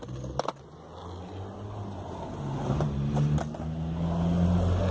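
Skateboard wheels rolling over concrete, a rumble that grows steadily louder through the second half. A couple of sharp clacks come in the first second.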